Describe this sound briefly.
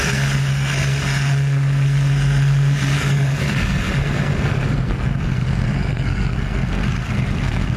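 Wolf Pitts Pro aerobatic biplane's piston engine and propeller running at power, heard from a camera mounted outside the aircraft, with wind rushing over the microphone.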